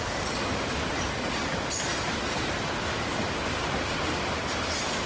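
Freight train of enclosed autorack cars rolling past: steady rumble of steel wheels on the rails, with two brief high-pitched hisses, about two seconds in and near the end.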